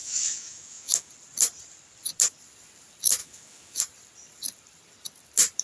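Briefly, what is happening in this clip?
Small craft scissors snipping loose thread ends on punch-needle embroidery: about fifteen sharp snips at irregular intervals, some in quick pairs, while the work is being finished off.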